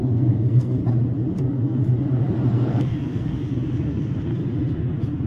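Steady low rumble with a constant hum, the kind made by a running motor vehicle or passing traffic, with a few faint short high sounds over it.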